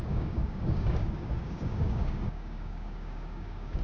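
Low rumble inside a moving car's cabin, picked up through a phone's microphone with wind buffeting on it. About two and a half seconds in, the rough rumble gives way to a steadier low hum.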